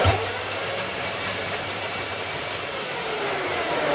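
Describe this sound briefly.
VEVOR 1100-watt variable-speed portable band saw running with no load, a test run of its newly fitted blade: a steady motor whine with blade hiss.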